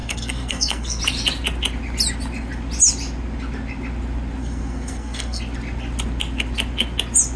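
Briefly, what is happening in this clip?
Finch nestling begging to be hand-fed: short, high, thin cheeps in small scattered runs, with a few sharper single calls.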